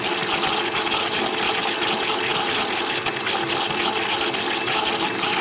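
Oster countertop blender running steadily at high speed, its blades churning a frozen-fruit smoothie into a spinning vortex.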